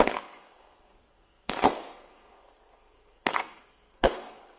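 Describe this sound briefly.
Consumer fireworks cake ('Thunder Night', LC0664) firing its shots one at a time.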